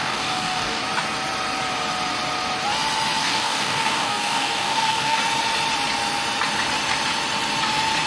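Electric drill spinning a paddle mixer through grout in a bucket: a steady motor whine that shifts in pitch about two and a half seconds in, with a vacuum cleaner running alongside.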